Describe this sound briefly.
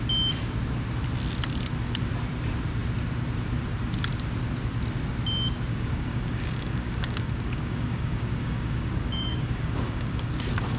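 A click-type torque wrench is ratcheting and clicking at intervals as the bolts on a Caterpillar D10R final drive's planetary carrier are tightened to 40 foot-pounds.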